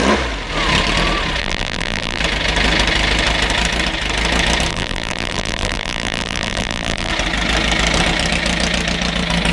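Off-road buggy's engine running at a steady idle, with a fast, even patter of firing pulses.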